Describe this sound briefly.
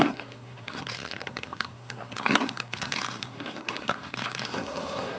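Clear plastic toy packaging and its cardboard box crinkling and crackling as a small doll figure is pulled out of it.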